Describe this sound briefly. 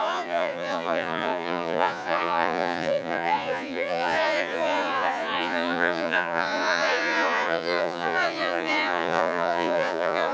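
Several people talking at once: steady overlapping chatter of voices, none of it clear as single words.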